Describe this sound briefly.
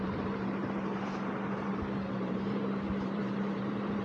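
Steady electrical hum with a constant low tone over a background hiss. Faint short scratches of a marker writing on a whiteboard come through now and then.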